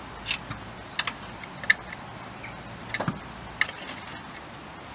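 Scattered sharp clicks and taps of hand tools against the engine as the stuck crankshaft oil seal carrier plate is pried off the block of a VW Golf mk2, with a duller knock about three seconds in. The plate is held on its locating pins.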